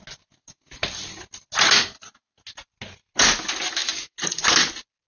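Handling noise on the phone's microphone: a few separate rustling, knocking bursts as the phone is moved about with a finger over it.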